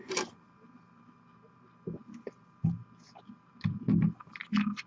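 Irregular clicks and knocks from handling paint supplies at a painting desk, loudest in a cluster about halfway through, over a faint steady whine.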